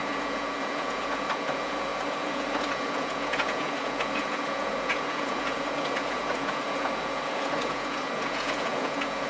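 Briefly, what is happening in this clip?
Konica Minolta magicolor colour laser multifunction printer running a double-sided print job: a steady mechanical hum with several held whining tones and occasional light clicks as the sheets are duplexed inside the machine.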